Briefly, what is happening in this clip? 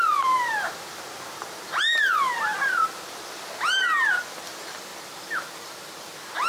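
Newborn kitten mewing over and over.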